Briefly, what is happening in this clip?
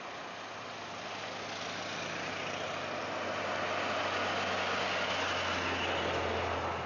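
Highway traffic with heavy trucks, cars and motorcycles passing one after another. Engine and tyre noise swells and fades with each pass over a steady low engine drone.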